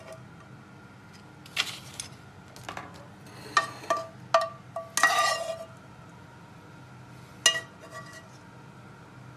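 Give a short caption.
A metal spoon scraping and clinking against a frying pan and plates as caramelised plums are spooned out, in scattered sharp knocks and short scrapes. A steady low hum runs underneath.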